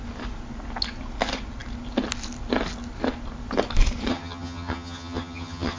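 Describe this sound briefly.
Two people chewing and crunching food, mostly raw vegetables and rice eaten by hand, with many small clicks and mouth sounds over a steady low hum.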